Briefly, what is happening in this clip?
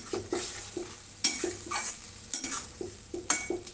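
Steel spatula scraping and clinking against a stainless-steel kadai as the pointed gourd is stirred into a sesame-paste gravy, with a hiss of frying underneath.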